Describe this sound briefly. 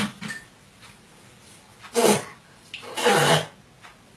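Short wordless vocal sounds from a person.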